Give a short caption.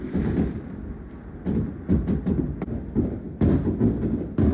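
Fireworks going off.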